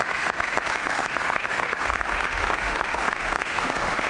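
Theatre audience applauding, a dense, steady clapping.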